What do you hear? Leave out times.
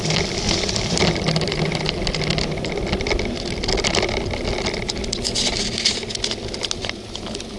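Mountain bike rolling along a dirt trail: knobby tyres crunching and hissing over the packed dirt and leaves, with scattered clicks and rattles from the bike over bumps and a steady low rumble.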